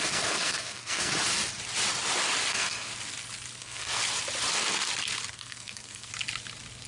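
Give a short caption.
Thin HDPE plastic shopping bags crinkling as hands crumple and press them flat onto a baking tray.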